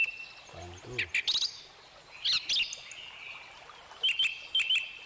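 A bird calling in quick runs of short, high chirped notes, each note flicking up and down in pitch, once at the start and again for the last two seconds, with a few single calls in between.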